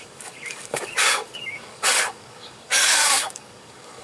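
Several short hissing bursts about a second apart, the longest and loudest about three seconds in, while a small bird chirps faintly in the background.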